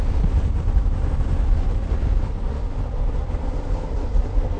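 Fishing boat running at speed under outboard power: a steady engine drone mixed with rushing water from the wake and heavy wind buffeting on the microphone.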